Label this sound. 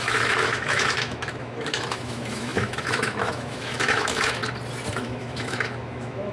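snack mix pouring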